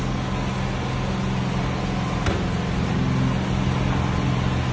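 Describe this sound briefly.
A steady low motor drone with a faint steady whine above it runs throughout.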